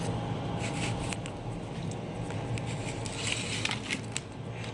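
Small scratching clicks of metal tweezers working a wire on a circuit-board transformer, scattered through the middle seconds, over a steady low background hum.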